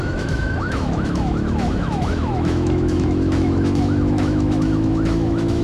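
Police car siren, a rising wail that switches to a fast yelp, its pitch sweeping down about two to three times a second. Under it a dirt bike engine runs steadily and picks up a little about two and a half seconds in.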